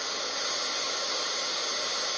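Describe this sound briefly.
Embossing heat tool blowing hot air steadily, a constant rush of air from its fan, as it melts embossing powder on a cardstock sentiment.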